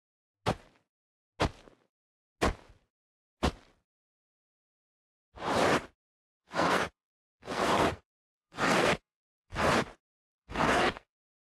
Footsteps Mountain Boots Wet Sand Sequence Mono
Footsteps sequence on Wet Sand - Mountain Boots - Walk (x24) // Run (Sequence) // Jump (x5) // Scuff (x7) // Scrape (x6) //
Gear : Rode NTG4+
boot, boots, feet, foley, foot, footstep, footsteps, jump, land, mountain, run, running, sand, scrape, scuff, shoe, shoes, sprint, step, steps, walk, walking, wet